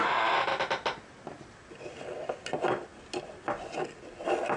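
Hands handling a small plastic TARDIS model on a wooden tabletop: a rubbing scrape about the first second, then several light knocks and clicks of plastic against wood.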